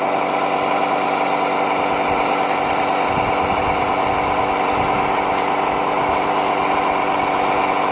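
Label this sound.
engine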